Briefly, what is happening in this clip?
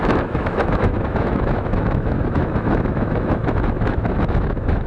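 Wind buffeting the microphone of a moving motorcycle, over a steady low rumble of engine and road noise.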